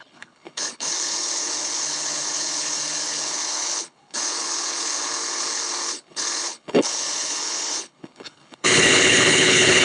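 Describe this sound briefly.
Small electric spice grinder's motor run in several short pulses.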